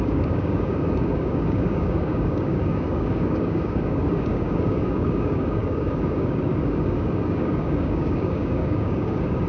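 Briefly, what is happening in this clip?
Airbus A320 cabin noise from a window seat over the wing during the descent: a steady low rumble of the engines and rushing air, with a faint steady high whine over it.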